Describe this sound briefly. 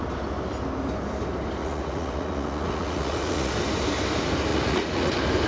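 A Class 67 diesel locomotive's two-stroke V12 running steadily, a loud drone with a constant whine.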